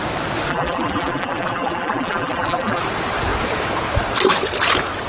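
Small mountain stream running steadily, with two brief sharp noises close together about four and a half seconds in.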